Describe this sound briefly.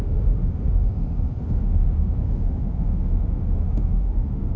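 Steady low rumble of a moving car heard from inside the cabin: tyre and road noise with engine hum, holding even throughout.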